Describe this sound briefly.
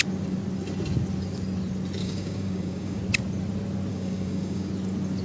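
A steady low mechanical hum, like a running engine, with a few short sharp clicks.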